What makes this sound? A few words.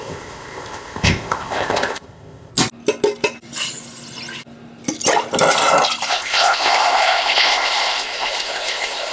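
toilet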